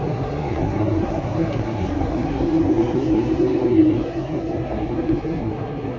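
Hankyu 7000 series electric train heard from inside the front cab as it runs through a station, with steady wheel-on-rail rumble and a motor hum that is loudest in the middle and dips slightly in pitch towards the end.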